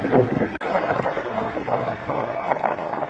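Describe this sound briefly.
An M270 MLRS tracked launcher running, with a whine that wavers up and down in pitch over the steady engine sound.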